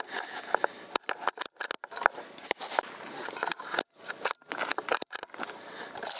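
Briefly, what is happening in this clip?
Suppressed air rifle shots in quick succession: a dozen or more sharp cracks and clicks, broken by several abrupt cuts to silence.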